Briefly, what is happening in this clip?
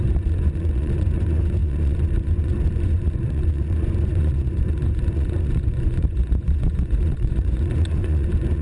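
Loud, steady wind buffeting a bicycle's stem-mounted GoPro on a fast road-bike descent, a continuous low rumble.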